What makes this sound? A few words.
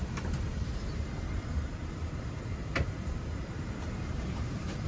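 van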